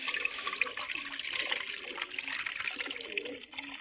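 Liquid pouring steadily from a pot through a small mesh tea strainer into a metal bowl, a continuous trickling pour.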